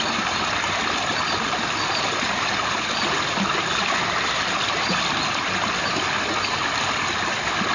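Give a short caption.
Muddy floodwater rushing and gurgling through a small drain opening under a wall, a steady rush of fast-flowing runoff.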